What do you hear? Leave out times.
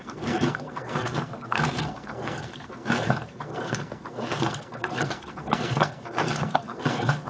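Brastemp BWK15 top-load washing machine agitating: the agitator drive whirrs through quick, regular back-and-forth strokes, with water sloshing and splashing around the clothes at an extra-low water level.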